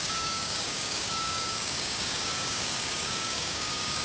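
Loud steady hiss of compressed air venting from a NABI 40-SFW transit bus's air system, with a faint broken high tone behind it.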